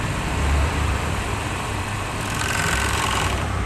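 Industrial overlock machine running as fabric is sewn through it: a steady low motor hum, with a brief higher-pitched whirr for about a second a little past halfway.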